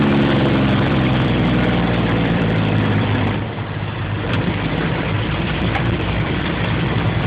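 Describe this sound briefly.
Caterpillar C12 inline-six diesel with its engine compression (Jake) brake on: a loud cackle that falls in pitch as the engine slows.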